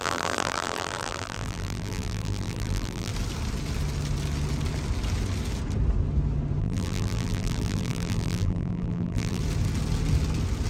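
Heavy rain hissing on pavement, giving way after about a second and a half to the steady low rumble of a car driving on a wet road, heard from inside the cabin.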